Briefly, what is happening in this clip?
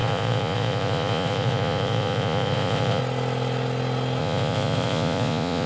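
Diesel pickup truck engine held under heavy load on a chassis dynamometer, its pitch climbing slowly in a few steps as the revs build. A faint high whine rises along with it.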